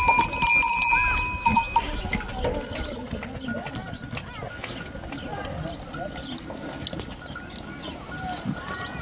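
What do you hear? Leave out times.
Bells on a herd of goats ringing continuously as the herd moves, several bells sounding at once over a low rumble.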